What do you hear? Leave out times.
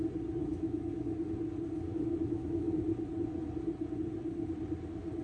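Steady machine hum of commercial kitchen equipment, one constant mid-low tone over a low rumble.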